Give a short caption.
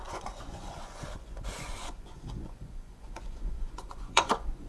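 Small cardboard box and paper inserts being handled: cardboard scraping and sliding, paper rustling.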